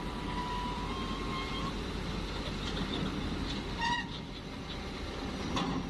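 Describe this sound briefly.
Scania tipper truck's diesel engine running steadily.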